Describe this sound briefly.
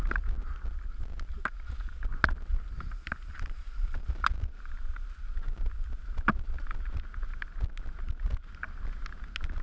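Mountain bike descending a rocky, gravelly trail at speed: wind buffeting the microphone, with frequent rattles, knocks and clicks from the bike as its tyres and frame take the rocks.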